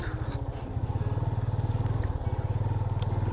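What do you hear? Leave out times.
Motorcycle engine running steadily under way, easing off briefly a couple of times.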